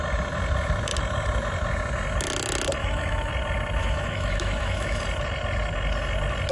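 Electric motors and gearboxes of a Huina RC excavator whining steadily as the boom and bucket move, with a few sharp clicks and a short rush of noise about two and a half seconds in.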